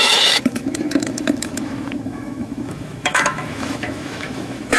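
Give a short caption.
Small nuts rattling and scraping in a black metal wok as they are tipped in and stirred with a wooden spoon, in a series of rattling bursts.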